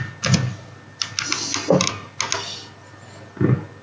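A run of sharp clicks at a computer, like keys being pressed on a keyboard: about nine quick clicks in the first three seconds, with a soft low thump near the end.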